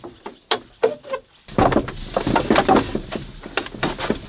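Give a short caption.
Green bamboo poles knocking and scraping against each other as crosspieces are fitted into a bamboo chair frame.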